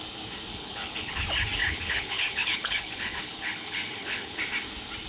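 Red-billed spurfowl calling: a rhythmic series of short notes, about four a second, starting about a second in and spacing out near the end.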